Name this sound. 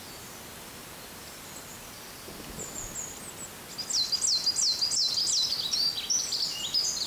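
songbird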